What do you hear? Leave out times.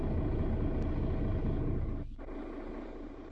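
Engine and road noise heard inside the cabin of a moving city bus. The noise dips a few times and comes back.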